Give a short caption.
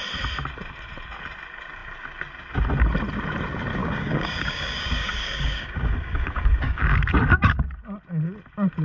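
Underwater sound of a scuba diver breathing through a regulator.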